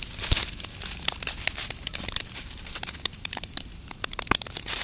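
Burning brush pile crackling, with many irregular sharp snaps over a steady hiss.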